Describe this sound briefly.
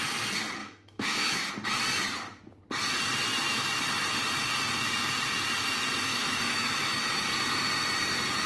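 Electric mini chopper's motor whirring in pulses as it grinds sardines with garlic and coriander: a few short bursts.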